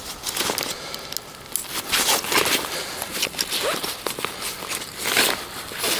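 Osprey Kestrel 38 nylon hiking backpack being handled and closed up: fabric rustling and zipper pulls, with one sharp click about one and a half seconds in.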